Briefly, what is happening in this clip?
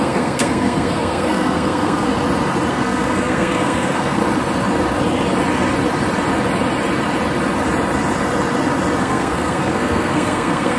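Hand-held propane torch burning steadily with a rushing flame, heating an anvil-mounting nail red hot.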